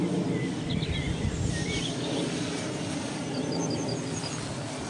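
Wind rumbling on the microphone, with small birds chirping: a few short calls a second or two in, then a quick run of high, evenly repeated notes a little later.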